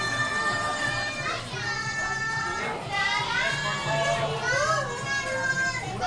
tokyo, akihabara, maid cafe
another recording in the same place - kindergarten brthday continuing - attention to the girls high pitched voices
international city scapes - social ambiences
27 July 2010, 15:06